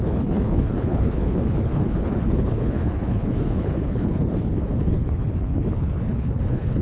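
Wind rushing over a GoPro's microphone on a moving car, heard as a steady, loud low rumble along with road noise.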